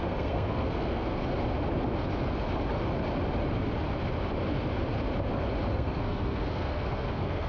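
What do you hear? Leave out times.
Passenger train running along the track, heard from inside a carriage: a steady, loud noise of wheels on the rails with faint scattered knocks.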